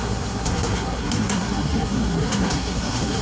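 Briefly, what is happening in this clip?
Narrow-gauge Artouste mountain train running along its track, heard from aboard an open carriage. A steady low rumble is broken by irregular sharp clicks and clacks.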